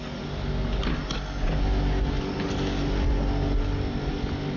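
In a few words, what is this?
motor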